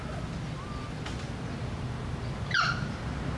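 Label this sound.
animal call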